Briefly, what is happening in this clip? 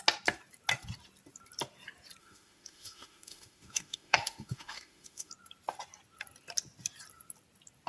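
A hand squishing and turning pieces of marinated fish in spice paste in a stainless steel bowl: faint, irregular wet squelches and small clicks.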